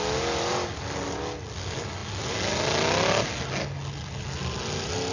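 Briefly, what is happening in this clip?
Demolition-derby V8 truck engines revving hard over a dense noisy din. The pitch climbs and falls in several runs.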